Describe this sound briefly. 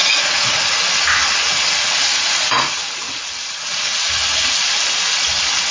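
Grated tomato and tomato paste sizzling in hot oil in a frying pan, a steady hiss.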